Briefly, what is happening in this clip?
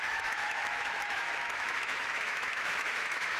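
Audience applauding steadily, a dense, unbroken clapping.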